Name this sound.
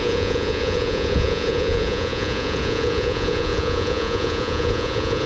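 mini chopper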